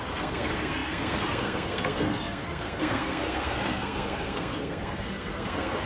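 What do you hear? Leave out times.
Automatic care-label picking and welding machine at work, with a few faint light clicks from its moving heads over a steady din of surrounding machinery and background voices.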